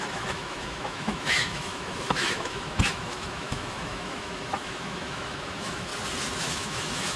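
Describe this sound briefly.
A knife working through sea bass on a wooden cutting board during filleting and skinning.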